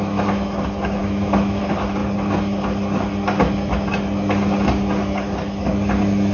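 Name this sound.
washing machine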